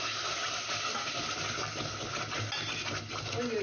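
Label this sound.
frying food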